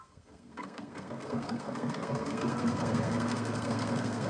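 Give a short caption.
Brother XV Dream Machine beeping three short times as the endpoint is confirmed on its touchscreen.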